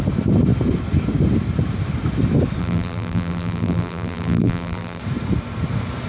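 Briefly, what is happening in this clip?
Renfe class 251 electric locomotive approaching with a freight train, its low rumble growing steadily louder as it nears.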